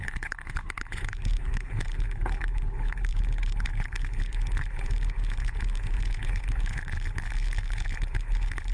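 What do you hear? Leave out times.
Steady wind rumble on the microphone of a camera riding along on a bicycle, with the crackle of tyres rolling over a gravel dirt road.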